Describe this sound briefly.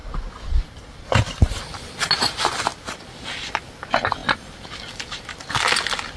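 Flat stones being laid by hand into a dry-stone floor: scattered irregular clicks and knocks of stone set down on stone, with scraping and shuffling between them.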